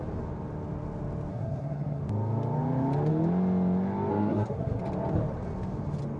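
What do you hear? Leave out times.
Stage 3 big-turbo MK7 Golf R's turbocharged 2.0-litre four-cylinder, heard from inside the cabin, accelerating hard: the engine note rises through four pulls, each cut off by a sudden drop in revs at a manual gear change, with steadier cruising between them.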